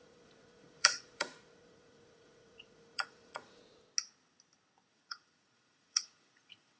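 Spektrum DX7s radio-control transmitter's switches being flipped: a scattered series of about eight short, sharp clicks, the loudest two a little over half a second in, as the dual-rate and expo settings change.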